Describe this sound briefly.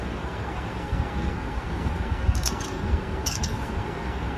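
Reed calligraphy pen scratching on paper in short strokes, a handful of brief scratches spread through, over a steady low background rumble.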